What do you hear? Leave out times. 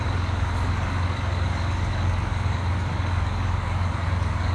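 JNR-era diesel express railcar train pulling slowly into a station.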